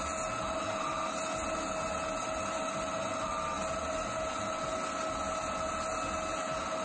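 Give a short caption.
Metal-turning centre lathe running at about 2000 rpm with a steady whine, its tool taking a slow, light finishing cut along a spinning brass bar.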